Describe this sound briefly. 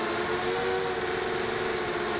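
Racing quadcopter's brushless motors and propellers whining steadily, heard close from its onboard camera.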